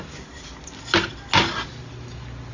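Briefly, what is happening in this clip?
Wooden rolling pin knocking and clacking against a plastic cutting board as dough is rolled out.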